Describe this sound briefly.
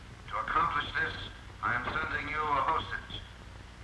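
Speech: a man talking in short phrases with brief pauses, over a steady low hum.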